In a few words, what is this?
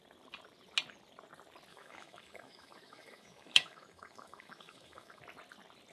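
pouring water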